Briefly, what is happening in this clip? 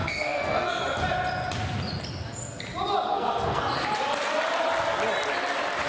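A basketball bouncing on a hardwood gym floor during play, repeated dribbles, over a constant babble of voices in a large hall.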